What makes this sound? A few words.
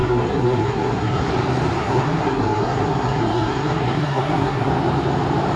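jet engine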